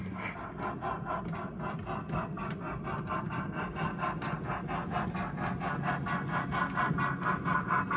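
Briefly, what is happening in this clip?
Model train running slowly: a BR 50 model steam locomotive moving freight wagons over the track and switches, with a rapid, even ticking and a hum that grow louder as the locomotive comes closer.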